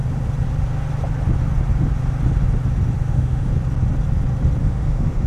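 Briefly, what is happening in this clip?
Triumph Bonneville T120's parallel-twin engine running at a steady pace while riding, a continuous low hum and rumble.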